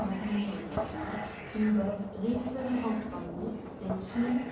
berlin südkreuz, elevators and escalators - escalator ground floor, train announcement